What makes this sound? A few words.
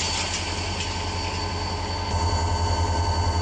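locomotive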